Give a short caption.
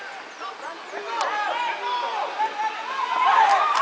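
Several voices shouting and calling over one another on a football pitch, with no single clear speaker.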